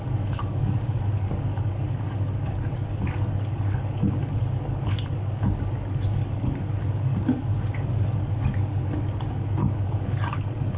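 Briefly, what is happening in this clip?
Hands mixing raw squid rings through beaten egg and seasoning in a plastic tub: scattered wet squelches and small clicks. A steady low hum runs underneath.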